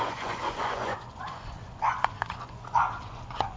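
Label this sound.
dog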